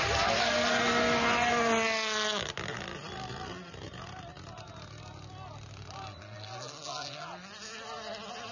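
Rally car engine at full throttle passing spectators on a gravel stage: a loud, climbing engine note for about three seconds that drops abruptly, followed by a fainter engine that revs up again near the end. Spectators chatter throughout.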